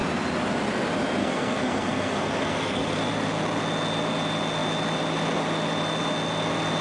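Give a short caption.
Skyranger microlight's Rotax 912 flat-four engine and propeller at takeoff power, heard from inside the cockpit with wind noise.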